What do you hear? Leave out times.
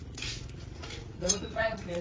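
Small metal clicks and taps of a screw and screwdriver against an aluminium motorcycle throttle body as the screw is pushed through and the tool is fitted.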